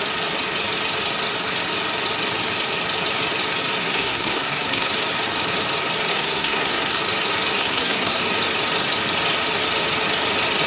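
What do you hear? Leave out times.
Film projector running with a steady mechanical clatter, slowly getting a little louder.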